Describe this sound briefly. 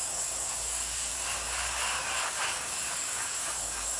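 Airbrush spraying acrylic paint thinned about 20% with acrylic thinner.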